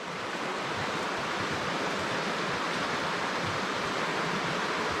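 Steady rush of flowing water, an even hiss without any breaks or distinct events.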